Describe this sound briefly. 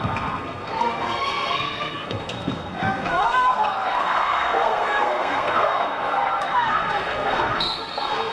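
Live basketball play on a hardwood gym floor: the ball bouncing repeatedly, short squeaks from sneakers, and shouting from players and the crowd, echoing in the hall.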